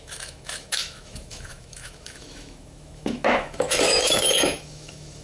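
Light clicks of iron pipe fittings being handled, then about three seconds in, loud clinking and rattling of loose metal pipe fittings as a hand rummages through a metal box of them.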